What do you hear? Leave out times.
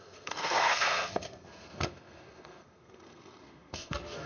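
Handling noise.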